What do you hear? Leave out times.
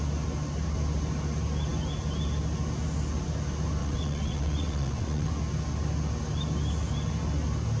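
Outdoor ambience: a steady low drone.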